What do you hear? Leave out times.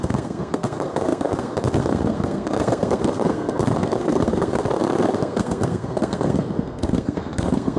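Professional aerial fireworks display at full pace.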